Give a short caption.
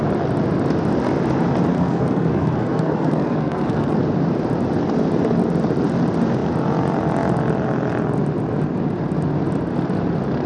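Road-racing motorcycles running at speed on a circuit, many engines overlapping in a loud, steady drone.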